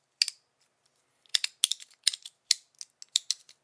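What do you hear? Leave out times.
Battle Master stainless steel cocking fidget slider being worked by hand.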